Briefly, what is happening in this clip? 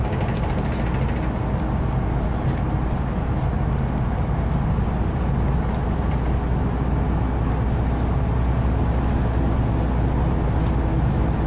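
Scania CN230UB single-deck bus on the move, heard from inside the passenger cabin.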